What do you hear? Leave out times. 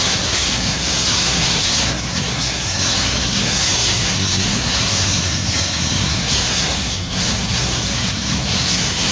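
Heavy rain falling on a moving car's roof and windscreen, heard from inside the cabin as a steady hiss over the low rumble of the car on the wet road.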